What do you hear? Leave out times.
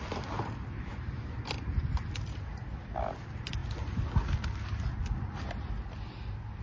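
Dry potting soil scraping and sliding out of a tipped plastic plant pot into a larger plastic planter, with scattered crackles and small knocks of plastic on plastic over a low rumble.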